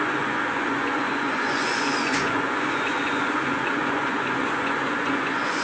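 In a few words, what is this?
hiss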